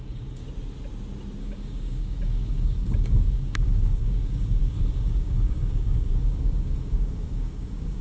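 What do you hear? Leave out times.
Low in-cabin rumble of the DongFeng Forthing T5 EVO on wet roads, from its tyres and 1.5-litre turbo engine.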